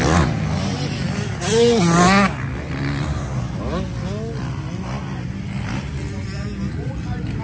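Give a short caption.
Motocross bikes revving up and falling off repeatedly as they race the track and take a jump.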